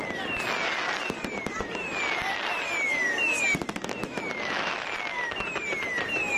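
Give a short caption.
Fireworks display: a dense, continuous run of bangs and crackles from bursting shells, with a repeated series of short falling whistles.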